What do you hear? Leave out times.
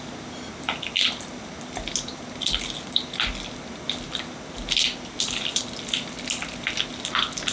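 Silicone-coated whisk beating soft cream cheese in a glass bowl: irregular soft clicks and taps of the wires against the glass, with squishing of the cheese.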